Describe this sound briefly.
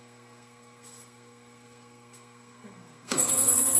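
A low steady electrical hum with a few faint clicks.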